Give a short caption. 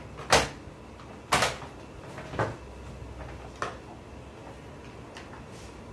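Handling noise from a laptop on a wooden table: about six clicks and knocks as the battery is pressed home, the laptop is turned over and set down, and its lid is opened.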